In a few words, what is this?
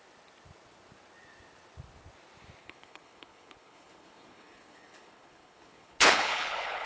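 rifle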